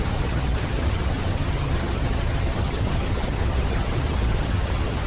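Steady hiss with a low hum beneath it, recording noise with no distinct sound event.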